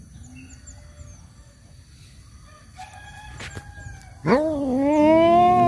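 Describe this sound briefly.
Male cats in a fight standoff.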